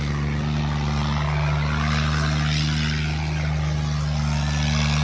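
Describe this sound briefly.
John Deere tractor's diesel engine running hard and steadily under heavy load as it drags a train of sack-weighted disc harrows through soft soil.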